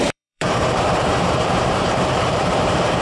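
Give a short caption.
Diesel-hauled freight trains passing, engine running and wagons clattering over the rail joints.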